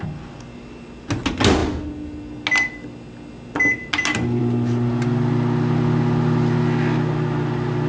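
A microwave oven's door shut with a clunk, then two short keypad beeps, after which the oven starts up about halfway through and runs with a steady hum.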